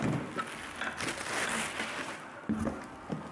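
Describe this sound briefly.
Clear plastic bag wrapping crinkling and crackling as a vacuum cleaner is pulled out of a cardboard box and unwrapped, with a few sharp knocks of handling.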